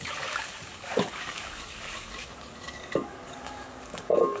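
Water splashing, then pots and bowls handled on the ground: a couple of dull knocks and, near the end, a loud clank that rings on briefly.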